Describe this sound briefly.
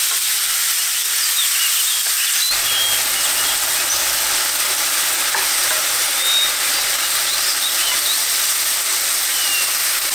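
Diced chicken with onion and carrot sizzling as it fries in oil in a frying pan, with a utensil stirring and knocking against the pan.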